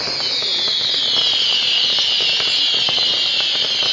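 Aerial fireworks: a sharp bang, then a loud, dense high-pitched hiss that slowly sinks in pitch, scattered with small pops and crackles.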